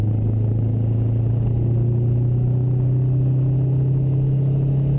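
Subaru EA81 1.8-litre flat-four engine mounted in the rear of a Fiat 500, heard from inside the cabin while driving. It runs loud and steady, its note climbing slowly.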